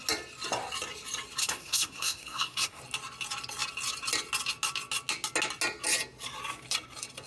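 A spoon stirring in a stainless steel saucepan, scraping and clinking irregularly against the pan's sides and bottom as purple food coloring is mixed into a sugar mixture.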